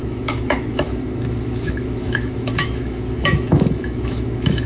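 Chopped coleslaw being tossed with two plastic serving utensils in a glass baking dish: scattered clicks and taps of the utensils against the glass, with soft rustling of the shredded cabbage.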